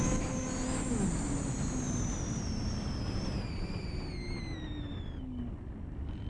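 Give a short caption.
Onboard sound of an EasyStar RC plane's brushless electric motor.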